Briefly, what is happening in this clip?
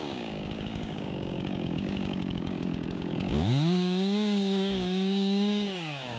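Stihl MS 362 two-stroke chainsaw with a 45 cm bar, revved in repeated bursts with the engine note dipping and rising between them while cutting spruce branches and a trunk.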